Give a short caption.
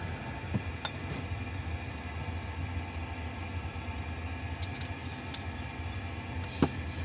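Steady low rumble with faint held tones, heard inside a parked car, broken by a few light knocks.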